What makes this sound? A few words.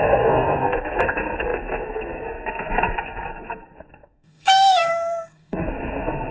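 toy train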